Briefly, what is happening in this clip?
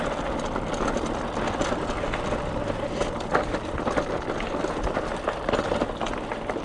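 Bicycle being ridden on a dirt trail.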